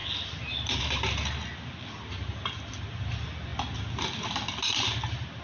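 Whole raw prawns being handled on a steel plate: scattered light clicks and taps of shells and plate, the loudest about four and a half seconds in, over a low steady hum.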